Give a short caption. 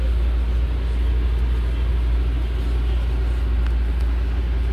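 A steady low mechanical drone, like a motor running.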